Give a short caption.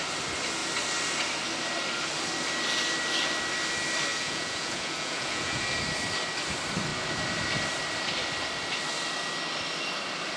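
Airbus A319 jet engines running steadily as the airliner taxis, a continuous jet noise with a steady high whine over it.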